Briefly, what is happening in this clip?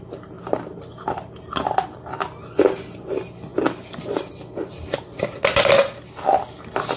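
Close-up biting and chewing of pieces of a thin baked clay pot: sharp crunches and clicks at irregular intervals as hard bits snap off between the teeth and are chewed.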